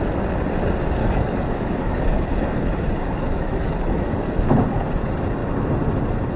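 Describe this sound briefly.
Nissan 370Z's 3.7-litre V6 with a custom exhaust, heard from inside the cabin while cruising: a steady engine drone over road noise. The engine pitch rises a few times under acceleration.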